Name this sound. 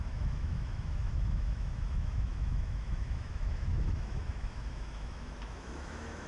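traffic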